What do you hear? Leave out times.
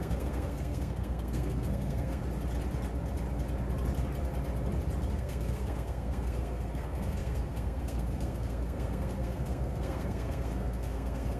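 Inside a city bus at freeway cruising speed: the steady low rumble of the engine and road noise, with a faint steady whine.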